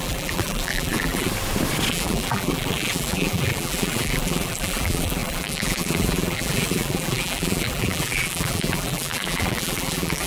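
Domestic cat purring steadily while being brushed with a rubber grooming brush, close to the microphone. Scattered soft clicks and rustles of the brush and handling, the sharpest about five and a half seconds in.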